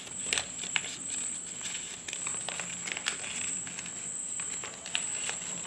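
A sheet of A4 paper rustling and crinkling in the hands as it is folded and creased, with scattered sharp little crackles of the paper. A faint steady high-pitched whine runs underneath.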